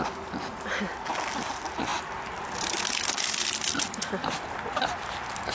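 A pig grunting and chomping on food scraps on the ground, with many small clicks and a stretch of dense crackling about three seconds in.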